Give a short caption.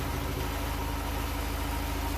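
Volvo Penta 130 four-cylinder marine engine running steadily after a tune-up, firing on its replacement distributor cap.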